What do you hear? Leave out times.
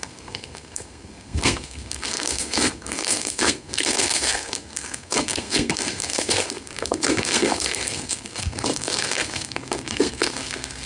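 Brown and blue glossy slime being stretched, pulled apart and squeezed by hand, giving sticky pops and crackles.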